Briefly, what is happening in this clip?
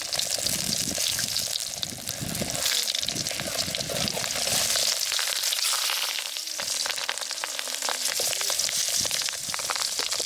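Banana-leaf parcel of stingray frying in hot oil in an open metal wok, a steady sizzle full of fine crackles.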